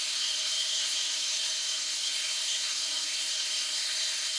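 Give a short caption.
Cordless drill set to gear 1, turning a paddle mixer through two-part mould-making silicone at low speed so as not to stir in bubbles.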